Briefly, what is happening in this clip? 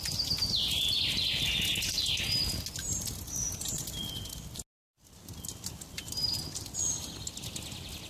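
Songbirds singing: short whistled notes and a louder trilling phrase that comes back several times.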